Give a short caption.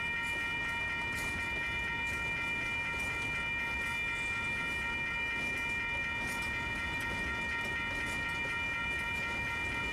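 Freight train's boxcars rolling through a grade crossing: a steady rumble with the clicking of wheels over the rail joints. The crossing's warning bell rings steadily over it.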